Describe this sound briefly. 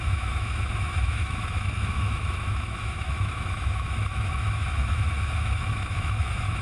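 Motorcycle cruising steadily on the open road: steady engine drone mixed with wind rushing over the bike-mounted camera's microphone, with a deep rumble throughout.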